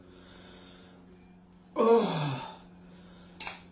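A woman's breathy, wordless "mmm" of enjoyment while eating, falling in pitch, about halfway in; a brief sharp click follows near the end, over a faint steady hum.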